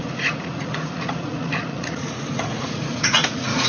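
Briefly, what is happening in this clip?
Poha (flattened rice) being stirred in a nonstick frying pan with a perforated steel spatula over a steady low sizzle. The spatula scrapes and knocks against the pan now and then.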